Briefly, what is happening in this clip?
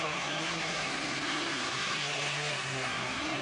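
Older rear-wheel-drive BMW 3 Series cars drifting on tarmac: the engine revs rise and fall over continuous tyre squeal and skidding.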